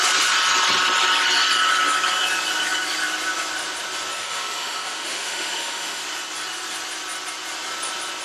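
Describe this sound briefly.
An iRobot Roomba 565 robot vacuum starting a cleaning run.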